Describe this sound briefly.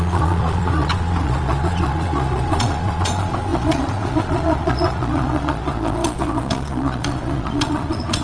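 Small Komatsu crawler dozer's diesel engine running steadily as it pushes soil.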